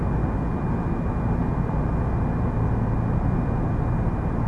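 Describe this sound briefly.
Kintetsu 3200 series electric train running at steady speed, heard from inside the car: a continuous rumble of wheels on rail with a low hum and a thin, steady high tone.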